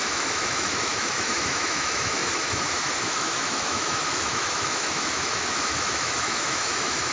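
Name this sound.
dam overflow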